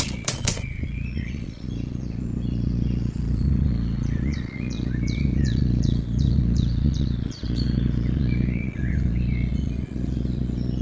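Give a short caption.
A sleeping kitten purring steadily.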